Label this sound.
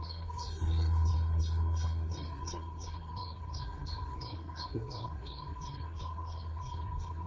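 bird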